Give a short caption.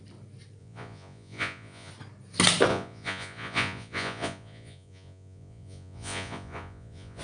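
Scattered clicks, taps and rustles of hands working with wire and tools over an opened LED TV's mainboard on a workbench.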